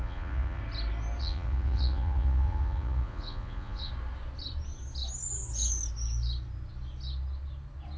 munshausen, tractor, swallows
A tractor passing by and two disturbed swallows flying fast and chirping close above my head.
Munshausen, Traktor, Schwalben
Ein Traktor fährt vorbei und zwei davon aufgeschreckte Schwalben fliegen schnell und zwitschern nahe über meinem Kopf.
Munshausen, tracteur hirondelles
Un tracteur passe et deux hirondelles dérangées s’envolent en piaillant juste au dessus de ma tête.
Project - Klangraum Our - topographic field recordings, sound objects and social ambiences